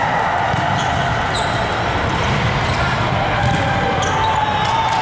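Volleyball rally on an indoor court: the ball is struck a few times and sneakers squeak briefly on the court floor, over the steady din of the hall.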